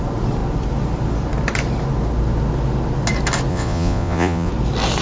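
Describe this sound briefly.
Scissors snipping a cotton yarn end, heard as a few faint, scattered clicks.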